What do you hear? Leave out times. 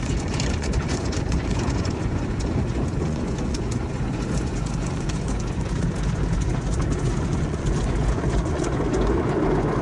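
Automatic tunnel car wash heard from inside the car's cabin.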